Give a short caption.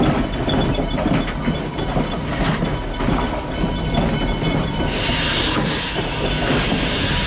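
Pennsylvania Railroad #643, an 0-6-0 steam locomotive, rolling along the track, heard close to its wheels and running gear: a steady rumble of wheels on rail with frequent clicks and clanks.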